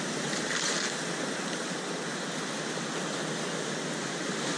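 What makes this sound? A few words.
ocean waves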